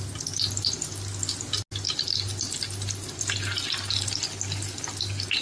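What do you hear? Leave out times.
Egg-coated mutton shami kabab patties shallow-frying in hot oil, a steady sizzle full of small crackling pops.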